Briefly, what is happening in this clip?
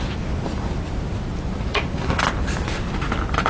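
Pages of a photobook being turned by hand: a few faint paper swishes and rustles.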